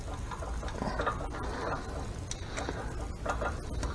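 Light metal clicks and scraping as a loosened nut is spun off a Harley 5-speed transmission shaft end by hand, with a few sharp ticks in the second half.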